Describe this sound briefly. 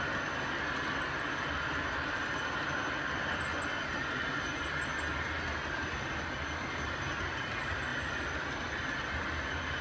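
Model railway trains running on the layout's track: a steady whirr of small electric motors and rolling wheels.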